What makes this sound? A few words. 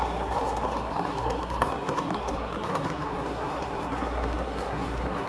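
pouring liquid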